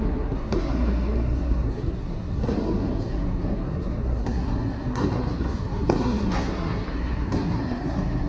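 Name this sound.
tennis ball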